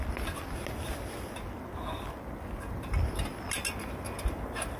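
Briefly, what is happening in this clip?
Metal pot-support bar clinking and scraping against the slots of a firebox-style wood stove as it is fitted across the top: scattered sharp metallic clicks.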